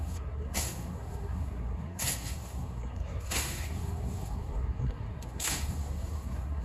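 Machete swung into overgrown vines and brush: four sharp swishing chops, a second or two apart.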